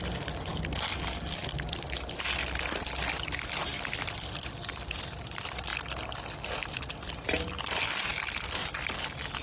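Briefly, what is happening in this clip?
Water pouring and splashing in uneven surges, with clicks and knocks of kitchen handling.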